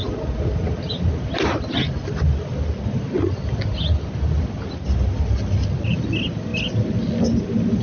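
Outdoor ambience with faint, scattered short bird chirps over a low rumble, and one sharp click about one and a half seconds in.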